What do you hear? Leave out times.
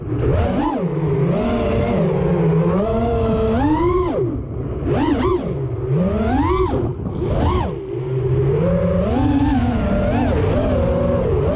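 Brushless motors and propellers of an FPV racing quadcopter whining in flight.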